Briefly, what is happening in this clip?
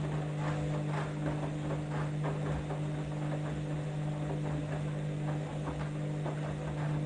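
Candy front-loading washing machine turning its drum during the wash: a steady motor hum, with water sloshing and wet clothes flopping inside the drum.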